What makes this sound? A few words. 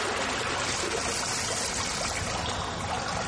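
water splash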